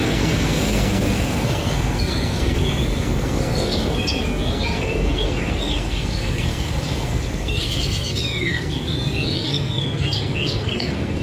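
Several caged songbirds chirping and warbling in quick, varied phrases, sparse at first and busier in the second half, over a steady low background rumble.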